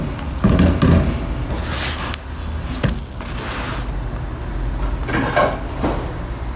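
Oiled potato-stuffed paratha sizzling steadily on a hot tawa as it is pressed down with a spatula to cook the underside, with several sharp taps and scrapes of the spatula against the pan.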